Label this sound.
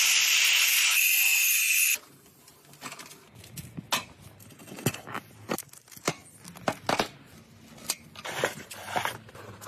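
power tool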